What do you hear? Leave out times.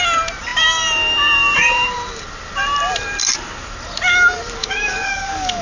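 A large crowd of free-roaming domestic cats meowing, many short overlapping meows from different cats.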